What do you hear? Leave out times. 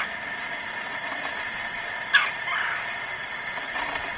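Red-bellied woodpecker calling.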